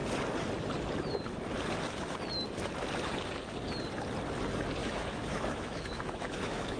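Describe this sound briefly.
Rushing river water, a steady noise, with a few short high falling chirps now and then.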